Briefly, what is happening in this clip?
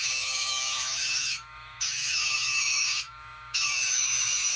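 A Dremel rotary tool grinding into a key blank held in a vise.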